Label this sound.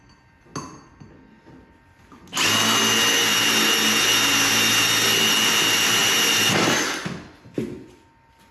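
power drill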